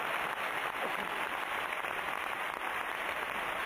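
Indoor arena crowd applauding steadily, a dense patter of many hands clapping.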